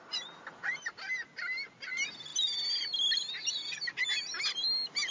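Downy seabird chicks peeping: many short, high chirps that rise and fall and overlap, thickest in the middle of the stretch. These are the begging calls of chicks being hand-fed.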